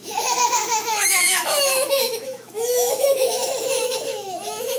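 Young children laughing: two long stretches of giggling laughter with a brief pause near the middle.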